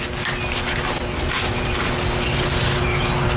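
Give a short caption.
A blue paper shop towel rubs and scuffs across the top of a car battery case in gloved hands, with a few light clicks.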